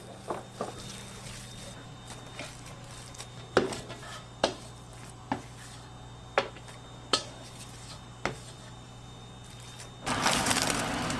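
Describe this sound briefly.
Gloved hands squishing croquette filling in a steel bowl, with a few sharp knocks over a low steady hum.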